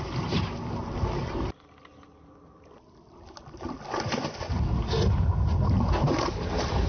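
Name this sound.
fish splash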